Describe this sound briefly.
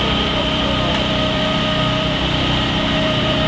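Engines of parked emergency vehicles idling steadily, with a constant whine over the low running note.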